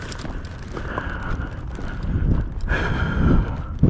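Footsteps on a gravel dirt path in a walking rhythm, with a plastic bag rustling and fishing gear knocking as it is carried.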